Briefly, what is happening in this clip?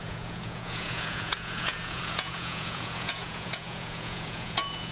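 Egg mixture sizzling on a flat-top steel griddle, with frequent clicks and scrapes of metal spatulas and egg frames against the griddle as square omelettes are lifted and flipped. A steady low hum runs underneath.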